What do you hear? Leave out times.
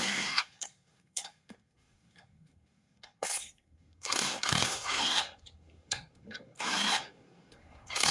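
Cordless power driver spinning out the bolts of a Honda Supra X 125's right-hand engine cover.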